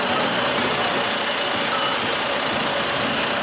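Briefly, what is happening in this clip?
John Deere backhoe's diesel engine running steadily while its hydraulic boom and bucket are worked.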